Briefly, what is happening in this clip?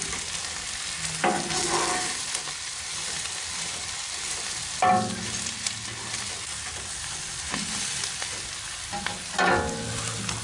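Bacon, potato wedges and onion sizzling on a steel flat-top griddle as a metal spatula scrapes and turns them.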